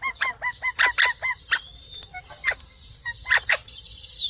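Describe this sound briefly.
Parakeets calling.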